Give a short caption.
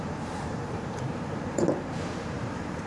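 A few faint metal clicks as a hex key turns the bolt of a thrust-bearing rivnut setting tool, pulling a nutsert tight in sheet steel.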